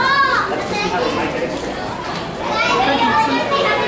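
Many people talking at once in a large, busy hall, with children's voices among them; a high voice rises and falls in a short call near the start.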